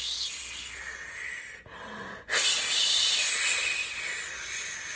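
A woman breathing out in long hissing "shhh" sounds, a choir breathing exercise imitating the spray of stormy waves. The first fades out about a second in; after a brief pause a second, louder "shhh" starts about two and a half seconds in and slowly dies away.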